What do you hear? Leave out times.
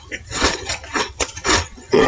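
Crunchy Cookie M&M's being chewed.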